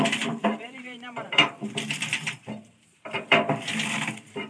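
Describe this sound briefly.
Rope winch on a loaded trolley being levered round with an iron bar: metal ratchet clicking and clanking as the load rope is wound tight.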